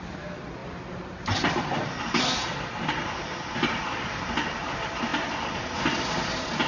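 Leblond Makino Servo Shift engine lathe starting up about one and a half seconds in, then running under power: a steady mechanical whir from the headstock with a regular clack roughly every three-quarters of a second.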